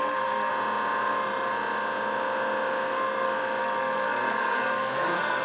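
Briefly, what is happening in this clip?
TOS BPH20 8x24 three-axis surface grinder running under power, its wheel spindle and hydraulic system switched on: a steady machine hum with a constant whine.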